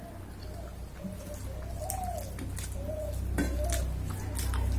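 Fingers mixing rice on a stainless steel plate, giving a few sharp clicks, while a bird coos in short rising-and-falling notes behind it.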